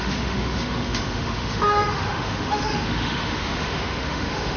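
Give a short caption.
Street traffic rumbling steadily.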